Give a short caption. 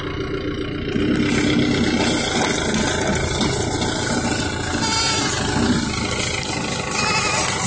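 Mahindra Bolero Pickup's diesel engine running at low speed under a heavy load.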